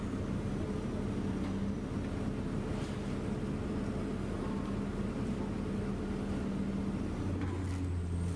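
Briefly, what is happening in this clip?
Steady traffic noise of vehicles crossing a bridge.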